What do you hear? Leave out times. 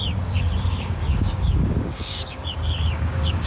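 A purple martin colony calling: many short chirps and chattering calls, thick through most of the stretch, over a steady low rumble.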